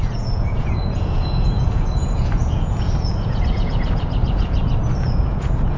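Outdoor ambience: several birds chirping and singing in short repeated calls over a steady low background rumble.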